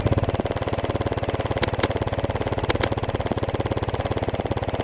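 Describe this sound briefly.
Gel blaster firing full auto in one long, rapid, continuous burst.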